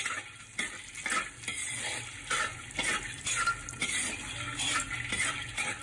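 A perforated metal skimmer scraping and clinking against a metal wok as it stirs fox nuts (makhana) frying in it, with dense irregular scrapes and knocks. The sound cuts off suddenly near the end.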